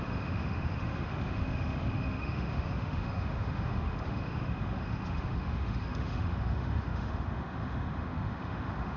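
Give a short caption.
Freight train cars rolling past with a steady low rumble.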